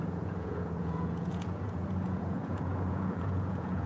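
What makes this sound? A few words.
engine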